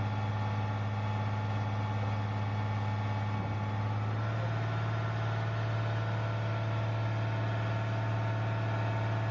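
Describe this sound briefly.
Cummins L10 turbo diesel engine of a 1992 Ford L9000 crane truck running steadily.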